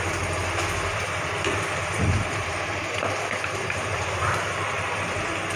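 A few light clicks and taps of a steel spoon against the pot and the rice bowl as cooked rice is spooned over egg masala, with one soft low thump about midway, over a faint steady hiss.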